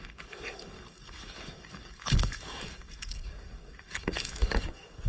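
Close knocks and rustles of a fishing rod and baitcasting reel being handled, with one sharp knock about two seconds in and a few more near the end.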